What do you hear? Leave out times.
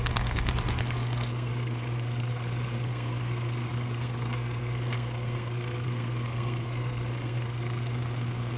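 A steady low electrical hum under dense crackling static.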